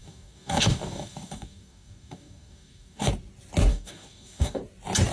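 A handful of short, soft mouth sounds from a person's pursed lips, each brief and spaced about a second apart, with quiet in between.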